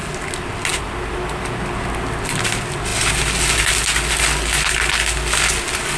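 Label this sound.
bubble wrap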